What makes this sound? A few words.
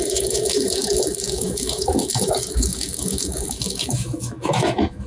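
coffee maker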